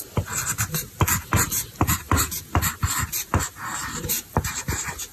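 Crayon writing letters on paper: a string of short, faint scratchy strokes and taps at an irregular pace, roughly one or two a second.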